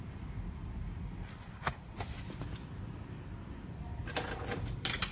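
Plastic clicking and rattling from the opened scanner assembly of an HP Color LaserJet Pro MFP printer as its parts are handled: a single click about two seconds in, then a quick two-second run of clicks and rattles starting about four seconds in.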